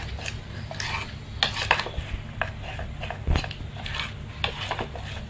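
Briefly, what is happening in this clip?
Thin egg and gram-flour batter being stirred briskly in a stainless steel bowl: quick, irregular clicks and scrapes against the bowl with wet sloshing, over a low steady hum.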